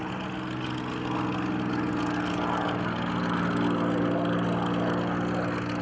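Aircraft engine drone: a steady pitched hum that grows a little louder partway through and eases toward the end.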